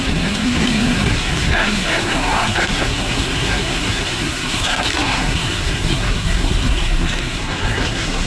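Car driving on a wet road in the rain, heard from inside the cabin: a steady rumble of engine and tyres with the hiss of rain and spray. Voices talk briefly at times.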